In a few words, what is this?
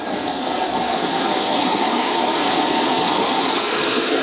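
fountain firework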